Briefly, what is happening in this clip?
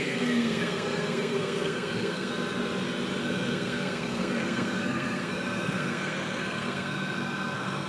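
Dreame Bot L10 Pro robot vacuum's suction fan whining steadily.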